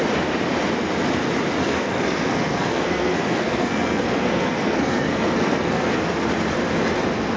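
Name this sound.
freight train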